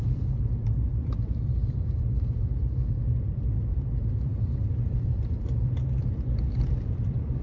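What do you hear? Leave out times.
Road noise heard from inside a moving car.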